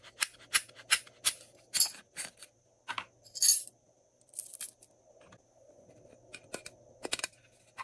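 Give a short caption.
Hands handling plastic slime containers and add-ins: irregular sharp clicks, taps and crackles.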